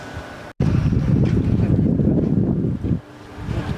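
Wind buffeting the camera microphone: a loud, low rumble that starts abruptly about a second in after a short cut in the sound, eases off near three seconds and gusts back near the end.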